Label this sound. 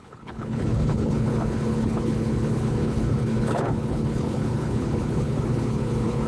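boat engine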